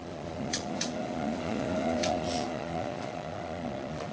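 A low, steady engine-like drone that swells about two seconds in and then eases off, with a few sharp clicks in the first half.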